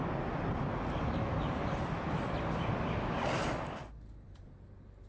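Double-decker buses idling and moving, a steady low engine rumble with traffic noise. About four seconds in it drops suddenly to a much quieter background.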